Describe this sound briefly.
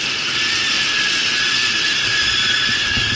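Passenger train cars rolling past over a bridge: a steady rush of wheels on rail with a thin, wavering high squeal of steel wheels against the rails.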